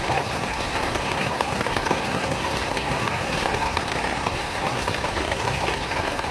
Śródmieście Północne, Warszawa - Fontanna Palac Kultury i Nauki (a)
Fontanna Palac Kultury i Nauki (a), Warszawa